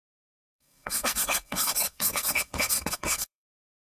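Chalk writing on a chalkboard: about five quick scratching strokes with short gaps, starting about a second in.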